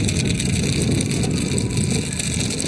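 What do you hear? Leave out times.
Wind buffeting the microphone.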